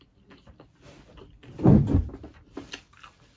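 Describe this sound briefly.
Close-miked chewing of a bite of fried chicken sandwich.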